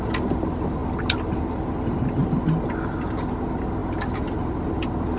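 Steady low hum inside a car cabin, the car running while parked, with a few faint light clicks and a sharp knock near the end.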